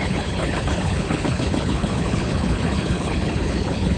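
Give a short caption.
Freight train's cars rolling past: tank cars, covered hoppers and boxcars, their steel wheels on the rails making a steady rumble.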